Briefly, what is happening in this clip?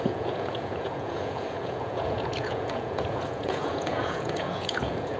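Eating with the hand from a metal plate: fingers mixing rice and food on the plate, chewing and mouth sounds, and small clicks.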